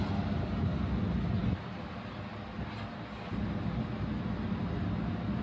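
New Jersey Transit bilevel commuter train standing at the platform, its diesel locomotive and on-board equipment running with a steady low hum. The sound dips for a couple of seconds about one and a half seconds in, then comes back up.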